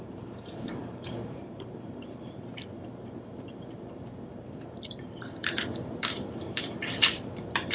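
Close-miked chewing and mouth sounds of someone eating boiled shrimp: faint at first, then a quick run of sharp mouth clicks a little past halfway.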